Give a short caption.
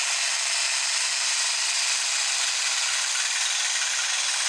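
International Harvester Turbo farm tractor's diesel engine at full power pulling a weight-transfer sled, loud and steady.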